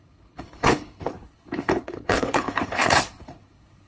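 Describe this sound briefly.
Clear plastic VHS clamshell cases being handled, opened and closed: irregular clusters of clacks, clicks and rattles of hard plastic.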